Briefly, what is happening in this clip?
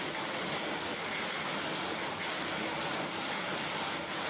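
Steady rain falling on an iron roof, a loud, even hiss with no pauses.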